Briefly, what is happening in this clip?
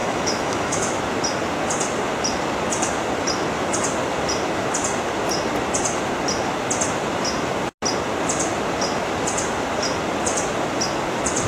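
Forest ambience: a steady hiss like wind through leaves.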